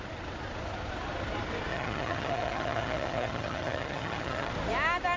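Busy street ambience at a bus stage: a steady low rumble of vehicle engines and traffic under indistinct voices. Near the end a loud voice calls out.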